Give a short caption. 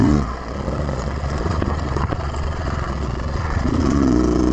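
Beta Xtrainer 300 two-stroke single-cylinder enduro motorcycle engine under repeated bursts of throttle.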